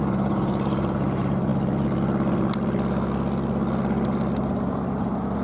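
Piston engine of a light single-engine propeller plane droning steadily overhead, with a couple of short clicks about halfway through and near the end.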